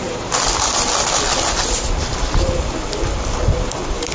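Tissue paper rustling and crinkling as hands handle it around the products in a corrugated-paper gift box, loudest in the first two seconds, followed by a few light taps and knocks.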